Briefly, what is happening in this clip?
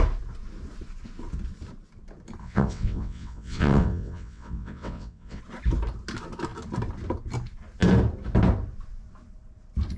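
Handling noise of an old GFCI outlet being worked out of a wall electrical box and its wires pulled free by gloved hands: scattered sharp knocks and clicks with rustling between them.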